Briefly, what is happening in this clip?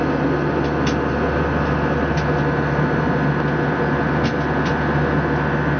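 Steady in-flight cabin drone of an Airbus A320-214 airliner: the hum of its CFM56 turbofans and the rush of airflow past the fuselage, with a few faint clicks.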